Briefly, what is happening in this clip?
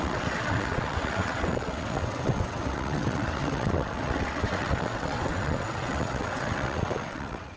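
Double-headed diesel locomotives under power at the front of a passenger train, heard from an open carriage window close behind them.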